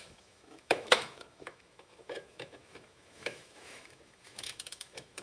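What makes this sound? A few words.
hand tools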